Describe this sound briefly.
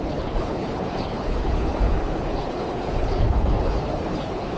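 Distant low rumble of two AV-8B Harrier jets' Pegasus turbofan engines as they approach slowly for a vertical landing, rising and falling in uneven surges.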